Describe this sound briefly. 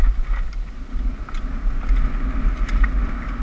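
A mountain bike descending a rough dirt trail at speed: a steady wind rush and rumble on the action camera's microphone, with the rattle of the bike over the ground and now and then a sharp knock.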